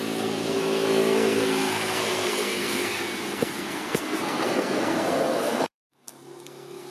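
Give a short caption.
Motor vehicle traffic.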